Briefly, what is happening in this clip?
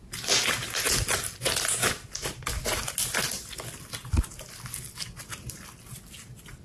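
Glossy slime handled and stretched by hand, giving sticky crackles, pops and clicks in irregular spurts.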